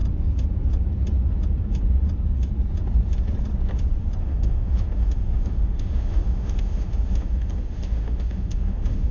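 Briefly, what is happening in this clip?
Steady low rumble of a vehicle driving on a gravel road, heard from inside the cabin: engine and tyre noise.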